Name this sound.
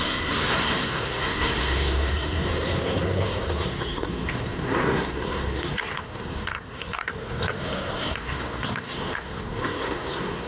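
garden hose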